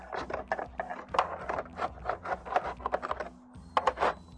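A roofing slate being slid up into place between the slates on the roof, scraping and clacking against them in a quick, irregular run of short strokes, with a few sharper clacks.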